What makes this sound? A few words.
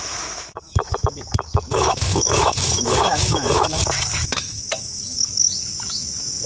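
grinding stone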